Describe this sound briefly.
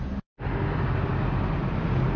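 Roadside traffic.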